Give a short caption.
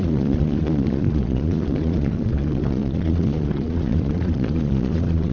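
Large brush fire burning: a steady low roar with scattered crackles.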